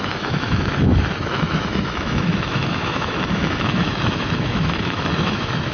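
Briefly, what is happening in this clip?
Bicycle tyres rolling steadily over snow-covered lake ice, heard as a constant hiss.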